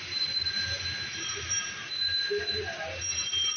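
Onion-and-spice masala with green chillies bubbling and sizzling in hot oil in a wok, with an uneven low bubbling rumble and faint high thin tones coming and going.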